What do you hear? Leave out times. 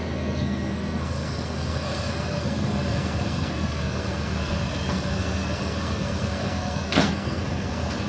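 Cat 320C hydraulic excavator's diesel engine running steadily under working load while the machine digs and swings its bucket.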